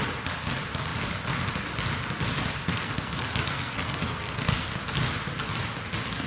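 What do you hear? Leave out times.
Basketballs being dribbled on a gym court, the bounces overlapping in a dense, unbroken stream of thuds.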